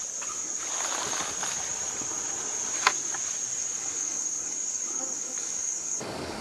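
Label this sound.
insects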